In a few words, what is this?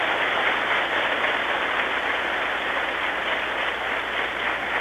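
applause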